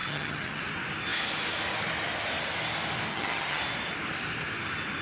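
Steady running noise of a spiral boiling tank: a stainless-steel perforated screw turns meatballs through hot water in a mix of machine hum and hiss. A louder hiss comes in about a second in and lasts about three seconds.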